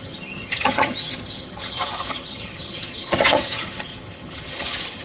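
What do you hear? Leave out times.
A steady, high-pitched chorus of insects trilling without a break.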